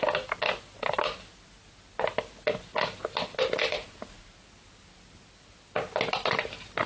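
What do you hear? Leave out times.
A thin plastic cottage cheese tub crackling and clicking in the hands as it is turned to show its sides.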